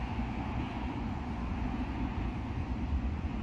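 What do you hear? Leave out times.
Steady outdoor traffic noise.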